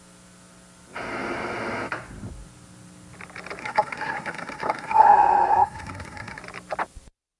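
Off-air television audio on an old videotape recording: a faint hum, a brief burst of noise, then a run of crackling clicks with a short steady beep about five seconds in. The sound cuts off abruptly just before the end as the recording stops.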